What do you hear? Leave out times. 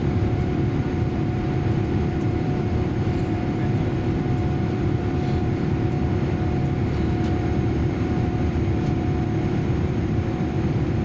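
Steady cabin roar inside a Boeing 787-10 airliner climbing after takeoff: engine and airflow noise.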